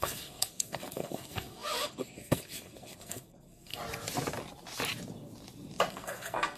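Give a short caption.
Gift-bag paper rustling and crinkling as it is folded and pressed around a cardboard box, with irregular taps and clicks.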